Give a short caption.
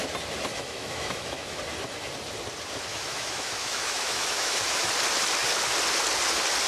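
Narrow-gauge wooden railway coaches rolling past close by, their wheels giving a steady clickety-clack over the rail joints.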